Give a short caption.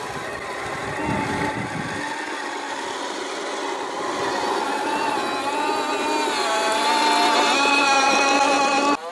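Electric motors and gear drives of radio-controlled tracked snowcats whining, the pitch rising and falling with the throttle as they push through snow.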